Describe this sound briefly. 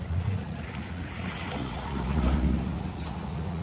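Road traffic.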